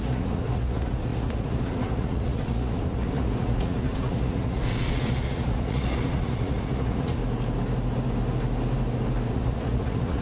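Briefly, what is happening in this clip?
Steady low electrical hum with hiss over it, unchanging, with a few faint brief rustles or murmurs now and then.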